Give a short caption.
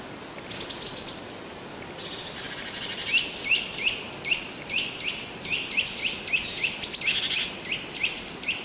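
Small songbirds calling in the forest: short high chirps scattered throughout.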